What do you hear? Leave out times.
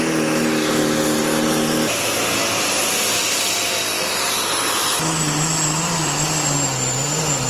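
Pulling trucks' engines running at high revs.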